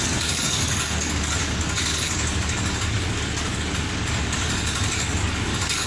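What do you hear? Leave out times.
Wright Eclipse Gemini 3 double-decker bus on the move, heard from inside on the upper deck.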